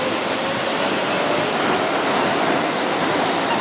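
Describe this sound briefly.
Keihan 7000 series electric commuter train pulling out of the platform and gathering speed past it: a steady rush of wheel and running noise.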